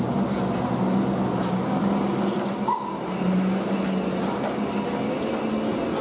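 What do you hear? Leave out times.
Heavy diesel dump truck's engine under load, labouring slowly up a steep hairpin climb.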